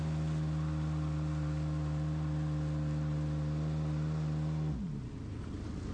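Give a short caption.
Jet ski engine running at a steady throttle.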